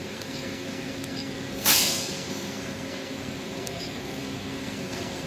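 CNC plasma cutting machine humming steadily, with three faint short high beeps from the controller keypad as keys are pressed. About one and a half seconds in comes a sudden loud hiss that fades over about half a second.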